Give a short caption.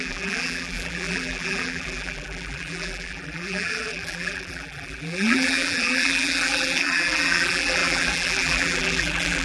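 2002 Blade Striker 600 snowmobile engine at racing speed, heard from on board. Its revs rise and fall repeatedly.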